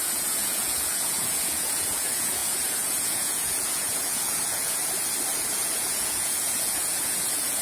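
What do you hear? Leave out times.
Waterfall and the rocky cascade of the mountain stream below it, rushing steadily: an even, unbroken hiss of falling water.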